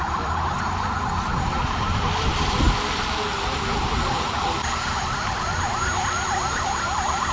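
Sirens on a convoy of pickup trucks with roof-mounted siren speakers, yelping in fast up-and-down sweeps of about four a second over a low rumble. A single thump about two and a half seconds in, and the sound cuts off suddenly near the end.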